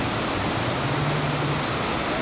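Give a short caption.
Iguazu Falls' water rushing steadily, a dense unbroken noise of falling water and churning river.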